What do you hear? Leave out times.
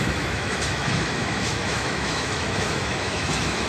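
Empty coal hopper wagons of a long coal train rolling past, a steady rumble of wheels over the rails with clickety-clack from the rail joints.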